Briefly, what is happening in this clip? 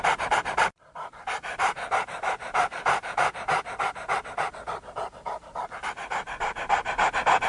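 A puppy panting fast and steadily.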